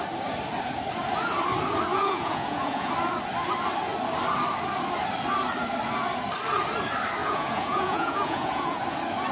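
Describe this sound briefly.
Several caged drone-soccer quadcopters flying at once, their propellers making a steady whine of many overlapping tones that keep sliding up and down in pitch as the drones speed up, slow and turn.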